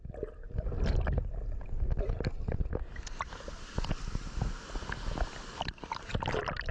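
Water sloshing, bubbling and gurgling around an action camera held at and under the surface. It is muffled underwater for the first three seconds, then turns brighter, with splashing and the hiss of the waterfall, as the camera breaks the surface.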